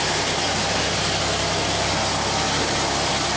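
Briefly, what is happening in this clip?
A machine running steadily: a low engine-like hum with a strong hiss above it.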